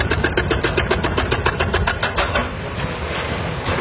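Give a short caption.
Heavy machinery's engine running steadily.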